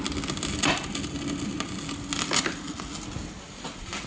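Old vinyl record turning in its lead-in groove on a turntable: faint scratchy surface noise with scattered crackles, and one sharp click about a second in.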